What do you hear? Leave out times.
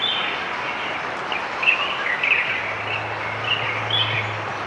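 Many small birds chirping, with short sharp calls scattered throughout over a steady outdoor hiss.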